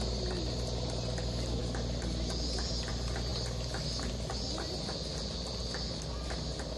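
An engine running steadily at idle, a low even hum, with faint voices and scattered light clicks over it.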